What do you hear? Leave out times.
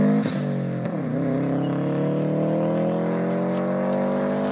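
2003 Subaru Impreza WRX with an Invidia aftermarket exhaust accelerating hard.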